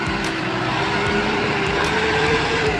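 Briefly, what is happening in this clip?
Farm tractor engines running under heavy load in deep mud.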